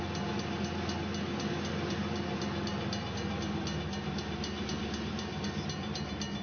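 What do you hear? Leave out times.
Diesel locomotives running at a grade crossing, a steady low drone.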